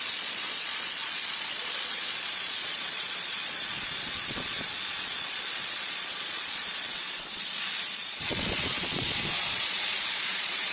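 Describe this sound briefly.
Portable CNC plasma cutter's torch cutting metal plate: the arc and air jet make a steady, loud hiss.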